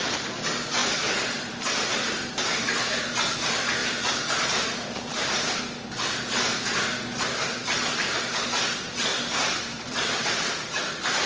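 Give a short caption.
Kimchi factory production floor: a steady machinery noise with a constant clatter of irregular knocks, taps and thumps.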